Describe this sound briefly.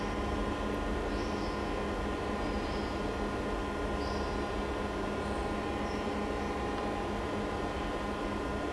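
Curved manual treadmill rumbling steadily as its slatted belt is driven round by a runner, with a low rumble and a few held hum tones.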